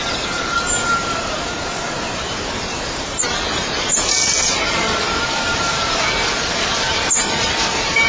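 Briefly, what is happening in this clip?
Birdsong.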